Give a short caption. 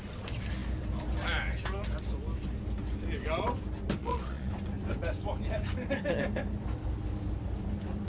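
Boat engine running with a steady low rumble under indistinct voices of people on deck.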